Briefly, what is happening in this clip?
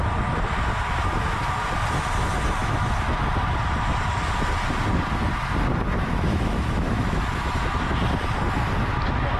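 Steady wind rushing and buffeting over the microphone of a camera mounted on a road racing bicycle at race speed, with a faint steady whine underneath.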